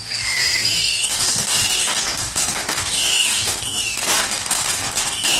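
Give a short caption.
Ground fountain firework going off.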